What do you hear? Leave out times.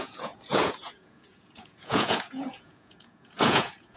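Crinkly plastic snack packets being handled.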